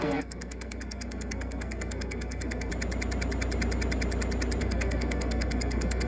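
A steady low hum with a rapid, even ticking over it, like a small machine running, growing slowly louder.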